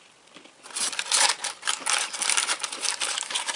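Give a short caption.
Crisp crunching and crackling of a Kambly Matterhorn hazelnut biscuit being bitten into and chewed.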